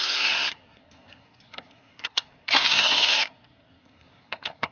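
Cordless power ratchet running in short bursts of about a second each, its motor whining and rising slightly in pitch as it spins the top-mount intercooler bolts loose. A few light clicks and taps come between the bursts.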